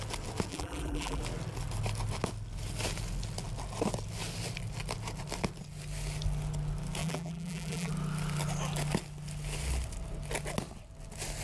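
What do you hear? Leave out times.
Woven plastic sack crinkling as its stitched seam is pulled open by hand.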